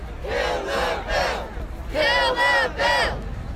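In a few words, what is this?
crowd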